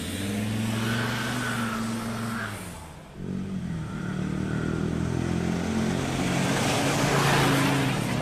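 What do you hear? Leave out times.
Ford Ranger Wildtrak diesel pickup on a full stainless-steel exhaust with a custom downpipe. It idles.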